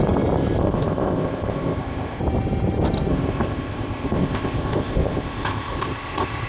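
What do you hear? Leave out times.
Summer toboggan sled running down a stainless-steel trough track: a steady rumbling scrape, with occasional sharp clicks.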